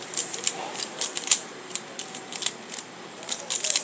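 Plastic 3x3 puzzle cube being turned by hand: an irregular run of sharp clicks and clacks, several a second, as its layers snap round.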